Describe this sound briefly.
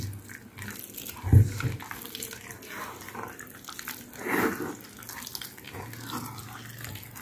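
Hands squelching and kneading a wet flour-and-jaggery-syrup mixture in a stainless steel pot, with scattered clicks against the metal.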